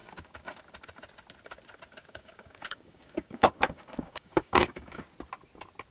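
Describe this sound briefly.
Scattered clicks, knocks and light rattles of hands handling metal and plastic parts inside a Durst RCP20 print processor: cable connectors being unplugged and a screwdriver working on a fitting.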